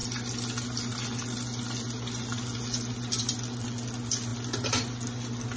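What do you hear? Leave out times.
Battered onion rings deep-frying in oil in a cast-iron skillet: a steady sizzle and bubbling, under a steady low hum.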